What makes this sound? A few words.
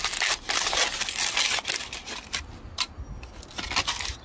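aluminium foil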